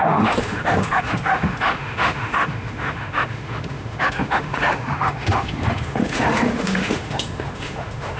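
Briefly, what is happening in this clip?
Pit bull puppies play-wrestling on a wooden deck: panting, with paws scrabbling and bumping on the boards in flurries.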